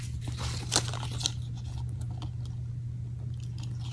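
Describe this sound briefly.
Crinkling and rustling of cardboard and paper price tags as a new pair of flip-flops is handled, in three stretches.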